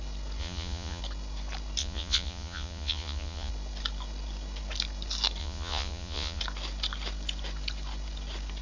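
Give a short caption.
Close-miked eating sounds: chewing and small wet mouth clicks as rice mixed with egg omelet curry is eaten by hand, with soft squishing of the rice being mixed on the plate. A steady low hum runs underneath.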